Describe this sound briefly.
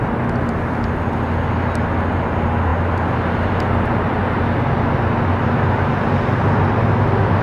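Engine noise of an approaching aircraft.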